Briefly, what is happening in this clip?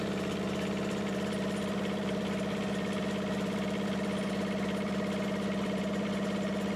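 Kubota Z482 two-cylinder diesel engine running steadily on its own after being restarted from storage.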